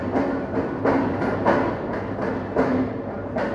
The Loudest Buildingsite in Berlin followed by blessed quiet
Berlin is a city of many buildingsites at the moment. This is loudest Ive yet heard. When the machine finally stops there is a sense of great relief and hearing expands into the quiet.